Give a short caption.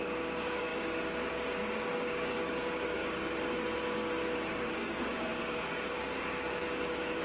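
Steady machine hum holding several constant tones, with no change in pitch or level.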